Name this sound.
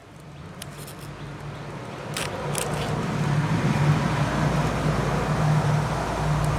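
engine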